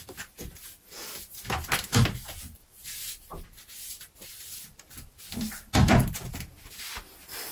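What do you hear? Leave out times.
A cloth rubbing over a ceramic toilet and its plastic seat, broken by about five sharp plastic knocks as the toilet seat and lid are lowered and lifted.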